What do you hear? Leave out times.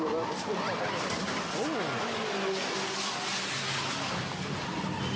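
Race commentary voices over motor-racing sound.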